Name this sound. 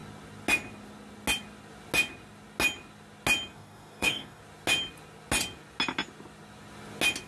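hammer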